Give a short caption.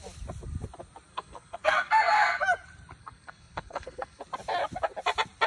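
Aseel roosters crowing in turn.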